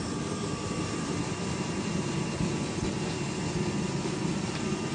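Steady drone of a fan or motor-driven machine running, with a faint steady whine above it.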